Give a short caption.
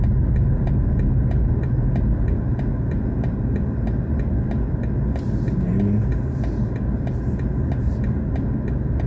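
Inside the cabin of a BMW i4 M50 electric car.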